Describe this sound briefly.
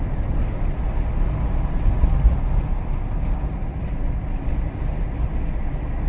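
Steady low rumble of a car driving at highway speed, heard from inside the cabin: engine and tyre noise on the road surface.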